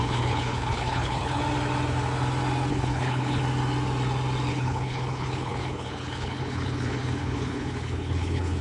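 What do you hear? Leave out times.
Heavy truck's diesel engine running steadily at low revs.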